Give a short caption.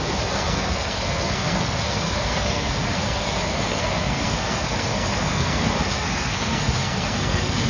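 Steady splashing of water falling from a koi pond's filter outlet into the pond.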